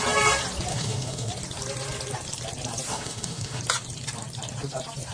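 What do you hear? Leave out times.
Dry rice paper wrappers crinkling and rustling as hands lay one out on a wooden cutting board and spread spring-roll filling onto it, with light, irregular crackles and taps.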